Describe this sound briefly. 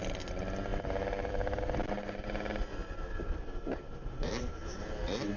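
Yamaha RX-King two-stroke single-cylinder motorcycle engine under way.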